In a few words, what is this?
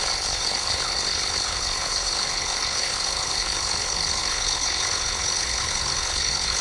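air compressor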